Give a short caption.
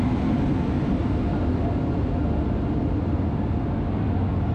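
Electric-hauled passenger express train pulling into the station, its locomotive and coaches rolling past close by with a steady, heavy rumble of wheels on rail.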